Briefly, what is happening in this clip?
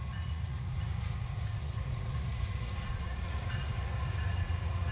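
Union Pacific freight train.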